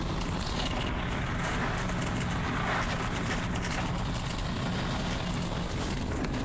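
Steady engine drone and running noise heard from inside a truck cab.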